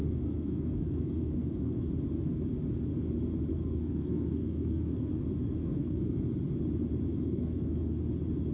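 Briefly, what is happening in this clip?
Cabin noise of a Boeing 737-700 in its climb after takeoff: the CFM56-7B engines and rushing air make a loud, steady low rumble inside the cabin at a window seat over the wing.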